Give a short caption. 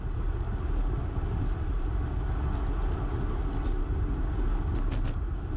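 Steady low rumble of wind and road noise on the camera microphone of a bicycle being ridden along an asphalt road, with a few sharp knocks from bumps.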